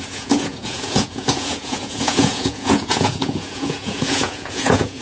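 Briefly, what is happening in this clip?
Cardboard box and plastic packaging being opened and handled while a corrugated rubber hose with metal end fittings is unpacked: irregular rustling, crinkling and small clicks and clatters.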